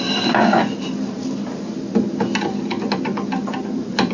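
A sharp knock and clatter about half a second in, then a scattered run of light clicks and taps as small metal parts and hand tools are handled on a workbench.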